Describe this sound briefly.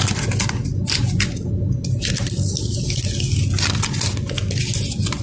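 A small clear plastic accessory bag crinkling in the hands as it is worked open, with many short, sharp, irregular crackles.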